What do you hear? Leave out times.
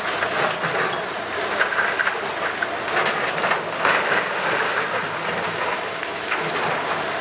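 Masonry rubble from a stone bridge arch crashing and clattering down as hydraulic excavators break it apart, a continuous crackle of falling stone with scattered sharper knocks. The excavators' diesel engines run steadily underneath.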